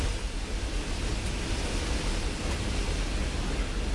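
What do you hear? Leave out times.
Steady flight-deck noise inside a C-17 Globemaster III: the even, low-heavy sound of its four turbofan engines and the airflow, with no distinct events.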